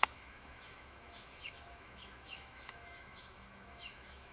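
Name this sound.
bird chirps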